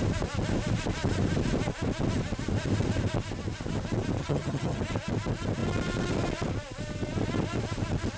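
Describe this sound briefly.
KDE Direct XF-series brushless multirotor motor, driven by its matched XF ESC, spinning up with a rising whine.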